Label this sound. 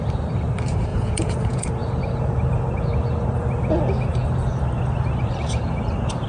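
ambient noise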